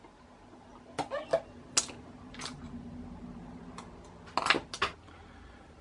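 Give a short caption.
Scattered light clicks and clinks, about half a dozen separate ticks, of fly-tying tools such as scissors being handled at the vise.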